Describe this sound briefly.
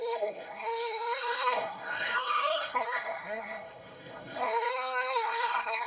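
Loud theatrical wailing in a high voice, like a sobbing child.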